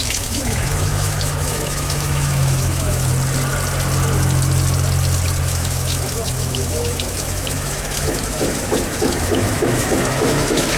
Faubourg St Antoine Paris
Fontaine eau potable à langle de la rue de Charonne et du faubourg St Antoine - Paris
Paris, France, 6 April, ~15:00